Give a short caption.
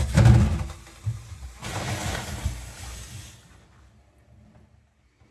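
Boiled split dhal and its cooking water poured from a steel pot through a wire-mesh strainer into a stainless steel bowl at a steel sink.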